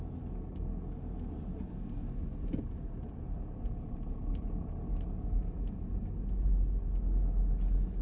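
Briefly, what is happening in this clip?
Car driving slowly in city traffic, heard from inside the cabin.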